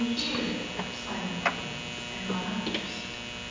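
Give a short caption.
Steady electrical mains hum from the recording or sound system, with a few faint brief voice-like sounds and clicks over it.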